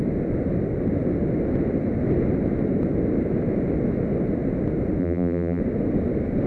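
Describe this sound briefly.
Airflow rushing over the onboard camera's microphone on a Solius RC glider in flight.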